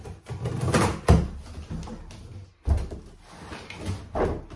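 A large cardboard shipping box being cut open and unpacked: a cutter slitting the packing tape, then the cardboard flaps pulled open, with irregular scraping, rustling and a few sharp knocks of stiff cardboard, the loudest about a second in.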